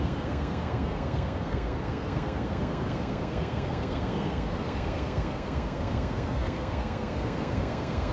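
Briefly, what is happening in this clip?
Rushing water of a swollen, muddy river running fast over rapids: a steady, loud, even rush.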